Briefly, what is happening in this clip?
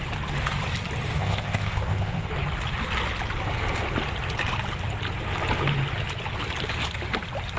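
Small waves lapping and gurgling against the shore and pilings, over a steady low rumble.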